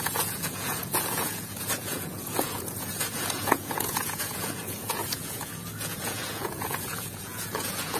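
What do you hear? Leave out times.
Hands crumbling lumps of grainy red dirt into a basin of muddy water: an irregular patter of falling grains and small crunchy crackles. Wet squishing of mud sits under the opening moments.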